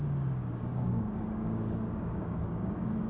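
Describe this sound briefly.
2022 Subaru WRX's turbocharged flat-four engine pulling hard through an ETS axle-back muffler delete with resonators, heard from inside the cabin.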